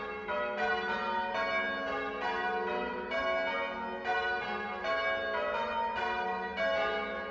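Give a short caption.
Church bells rung in changes: the bells strike one after another in quick succession, a steady, even rhythm of ringing strokes with no pause.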